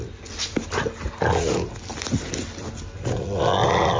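A dog growling, with scattered clicks and knocks; the longest, loudest growl comes near the end.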